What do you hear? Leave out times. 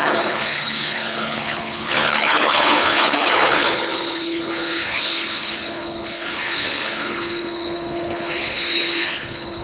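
Mikado Logo 600 SX electric radio-controlled helicopter in flight: a steady whine from its motor and rotor.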